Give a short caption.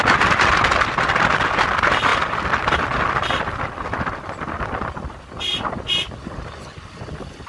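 Wind rushing and buffeting the microphone at the open window of a moving Chevrolet Colorado pickup, with tyre and road noise underneath.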